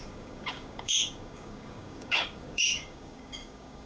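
African grey parrot making a few short, high chirps and squeaks spread across a few seconds, two of them set off by a sharp beak click.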